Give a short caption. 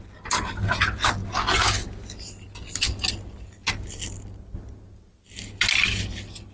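Irregular clicks, taps and short rustles of small tools and parts being handled.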